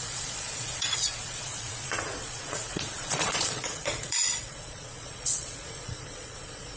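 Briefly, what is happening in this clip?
A metal ladle and a ceramic bowl clinking against a steel pot in a series of light, irregular clinks while chunks of carrot and daikon radish are tipped into boiling water. Late on there is a louder, short clatter of dishware.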